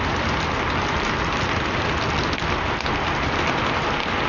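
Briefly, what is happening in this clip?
Steady rain falling.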